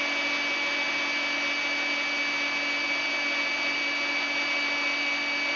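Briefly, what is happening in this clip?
Magnetic drill motor running at full speed in its first gear while its annular cutter bores a hole through a metal plate: a steady whine that holds one pitch.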